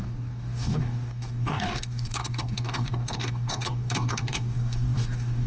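A ratchet wrench clicking in quick, irregular runs as it turns a rear brake caliper bolt on a Mercedes CLA, over a steady low hum.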